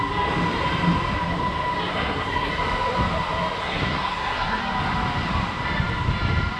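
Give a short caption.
Amusement-park spinner ride running, heard from a rider's seat: a steady mechanical rumble with a constant high whine throughout.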